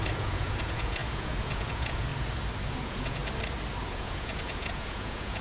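Steady low background hiss with faint, short high-pitched chirps repeating about once a second.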